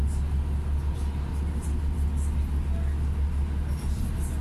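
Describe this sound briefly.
Cabin noise inside a Scania Omnicity diesel single-decker bus cruising at speed: a steady low drone of engine and road noise, with a few light rattles now and then.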